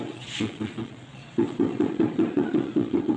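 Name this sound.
rubber mallet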